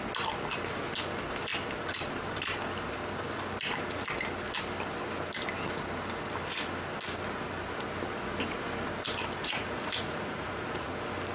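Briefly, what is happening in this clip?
Close-up eating of sauce-coated fried chicken: crunchy bites and chewing, heard as scattered sharp clicks and smacks.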